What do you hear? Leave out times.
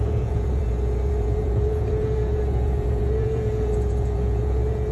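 Bobcat skid-steer loader's engine running steadily, heard from the operator's seat, with a low rumble and a constant whine over it.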